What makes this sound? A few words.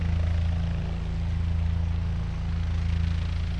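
helicopter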